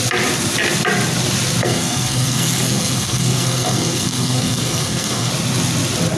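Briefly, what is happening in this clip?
Sliced onions sizzling as they fry in oil in an unglazed clay pot, stirred with a steel spoon that clicks and scrapes against the pot now and then.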